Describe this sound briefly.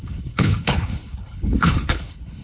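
A football thrown against a brick wall and caught in goalkeeper gloves, over and over.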